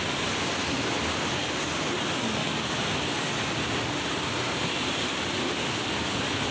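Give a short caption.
Steady, dense din of a large garment factory floor, with many sewing machines and fans running at once.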